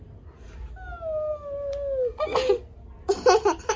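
A small child's long, drawn-out vocal note, sliding slowly down in pitch for over a second, followed by short bursts of giggling laughter near the end.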